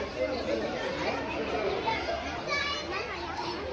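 Overlapping children's voices and visitor chatter, with a brief high-pitched cry about three seconds in.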